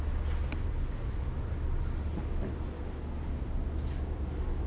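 A steady low rumble under a haze of outdoor noise, with a few faint clicks.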